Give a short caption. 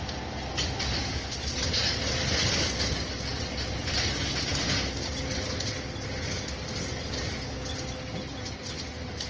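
Inside a single-deck service bus on the move: a steady engine and road drone.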